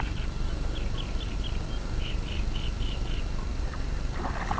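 A quick series of short, high animal chirps, about three a second, then a brief buzzy rattling call near the end, over a steady low rumble.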